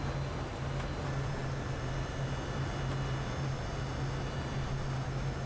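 Ventilation fans running: a steady low hum under an even rushing air noise.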